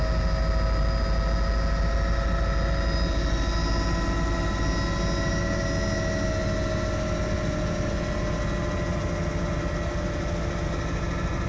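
Helicopter in flight: a loud, steady engine and rotor noise with several high, steady whining tones over it.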